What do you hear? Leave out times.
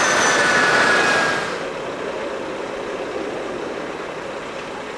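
Twin Pratt & Whitney PT6A turboprop engines of a Beechcraft King Air 250 winding down after shutdown, a loud whine falling steadily in pitch over a rushing hiss.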